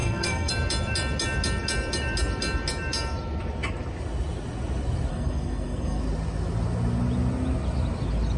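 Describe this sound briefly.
Railroad crossing bell ringing in quick, even strikes.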